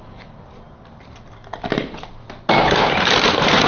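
Shopping bag crinkling and rustling loudly as it is pulled away from a drone. It starts suddenly about two-thirds of the way in, after a quiet stretch with a few small knocks.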